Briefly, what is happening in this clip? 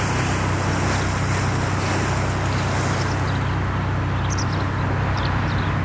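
Steady low mechanical hum from an unseen motor.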